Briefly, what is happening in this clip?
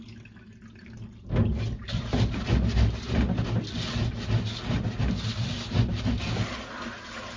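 Kitchen tap running into a stainless steel sink while barley grains are washed by hand in a mesh strainer, the wet grains swished and rubbed between gloved fingers. It opens with a short rush of dry barley pouring into a bowl.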